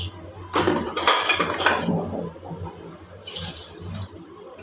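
Water poured from a plastic dipper splashing over a wooden cutting board in a sink, in two pours: one about a second in, the other near the end.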